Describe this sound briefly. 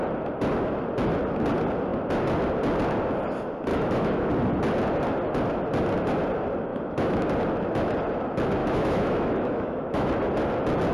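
Aerial firework shells bursting in a rapid, unbroken barrage.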